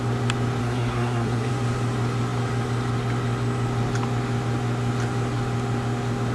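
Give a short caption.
Steady low electrical hum with a few faint, scattered clicks of a computer mouse.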